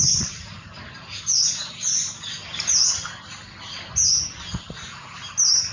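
A bird repeating a short, high chirp about once a second, with a few brief low rumbles between calls.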